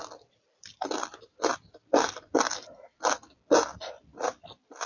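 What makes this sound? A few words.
ice chewing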